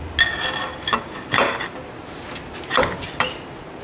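Metal tool clinks as a breaker bar and 15 mm socket are fitted onto an oil drain plug: a ringing clink about half a second in, then a few sharp knocks, the loudest about one and a half seconds in.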